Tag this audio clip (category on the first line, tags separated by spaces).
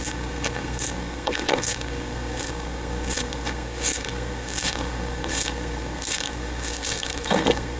Sound effects > Objects / House appliances
office pencil writing